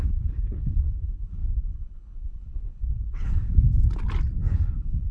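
A steady low rumble, with a few short scuffing, crunching sounds in the second half.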